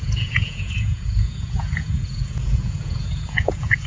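Outdoor ambience: a steady low rumble with faint, short, high-pitched chirps of insects and birds, and a few soft clicks.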